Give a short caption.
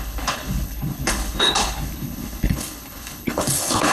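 Plastic salad spinner being handled on a countertop: a few light knocks and clatters as the lid and the basket of washed romaine lettuce are set down.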